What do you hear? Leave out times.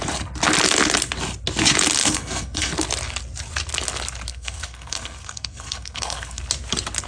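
Thick white slime with small red bits mixed in, pressed, stretched and squeezed by hand.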